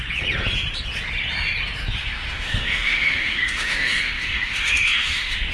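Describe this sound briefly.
A flock of caged budgerigars chattering without pause, many short high calls overlapping.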